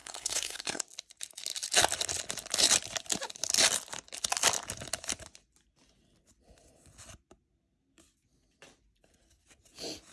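Foil wrapper of a Pokémon trading-card booster pack being torn open and crinkled, a dense crackling that stops about five seconds in.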